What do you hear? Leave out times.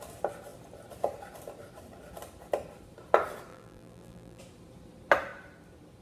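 Kitchen knife mincing fresh rosemary on a wooden cutting board: a run of quick, uneven taps of the blade on the board, thinning out.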